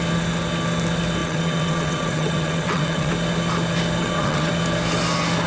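Electric pottery wheel's motor running with a steady low hum, with a few faint short scrapes over it.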